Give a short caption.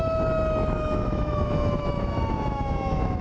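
Fire engine sirens over heavy wind and road noise.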